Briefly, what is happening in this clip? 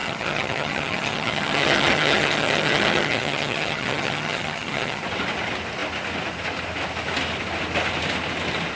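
Steady rain falling on the forest canopy and ground, an even hiss of drops.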